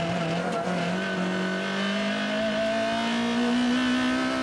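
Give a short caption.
Škoda Felicia Kit Car rally car's engine at high revs, heard from inside the cabin. Its note falls and climbs again several times as the driver changes gear and lifts.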